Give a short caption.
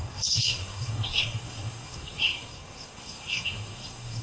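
Small wild birds chirping in short, repeated notes.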